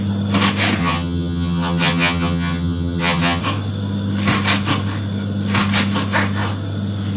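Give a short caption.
Kitchen knife chopping green hot peppers on a wooden cutting board.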